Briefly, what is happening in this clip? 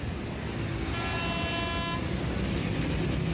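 Street traffic running steadily, with the Batara Kresna railbus's horn sounding over it.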